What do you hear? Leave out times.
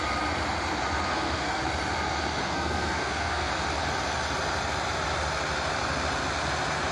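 Diesel engines of a line of motor graders and a farm tractor running steadily as they grade a dirt field: a continuous, even drone with no breaks.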